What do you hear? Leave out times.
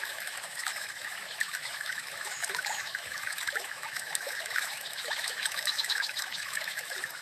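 Shallow stream of muddy water flowing along a path: a steady trickling rush with many small splashes.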